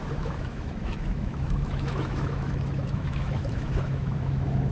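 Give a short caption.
Waves and water washing steadily on a rocky shore.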